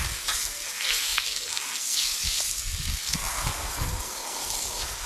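Hose spray nozzle hissing as a jet of water is played over a horse's wet coat and legs, the hiss swelling and fading as the spray moves. Low rumbling thumps come and go underneath.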